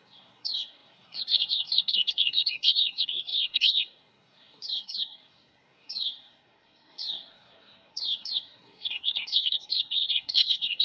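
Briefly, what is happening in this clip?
Kecial kuning (Lombok yellow white-eye) calling.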